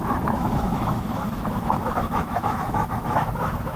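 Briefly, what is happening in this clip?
Dogs panting in rapid, rhythmic breaths, cooling off in the heat after running.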